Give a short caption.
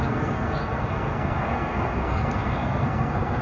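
A crow cawing.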